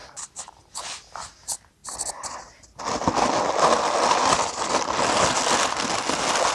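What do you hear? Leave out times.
Tissue paper in a shoebox crinkling and rustling as it is unfolded and lifted off the shoes.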